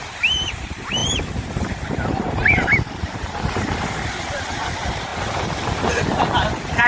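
Ocean waves breaking and washing up the beach, with wind buffeting the microphone in a steady low rumble. A few short, high, arched calls stand out over the surf near the start and again near the end.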